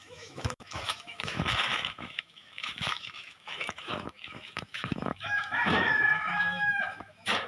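A rooster crowing once, one long call of about a second and a half past the middle, among scattered short knocks and clatters.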